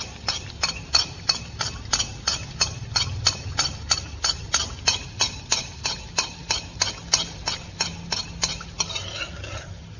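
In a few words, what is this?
spoon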